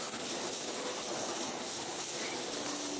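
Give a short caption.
Steady hiss of outdoor background noise.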